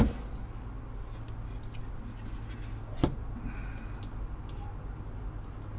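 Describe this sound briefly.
A printed circuit board being handled on a workbench: a few sharp clicks and knocks as it is turned over and set down.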